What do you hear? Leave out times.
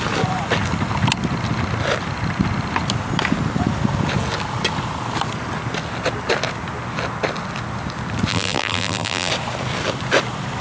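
Baseball fielding drill: sharp cracks of a ball being hit and fielded into a leather glove, a few loud ones spread through with fainter knocks between, over steady outdoor background noise.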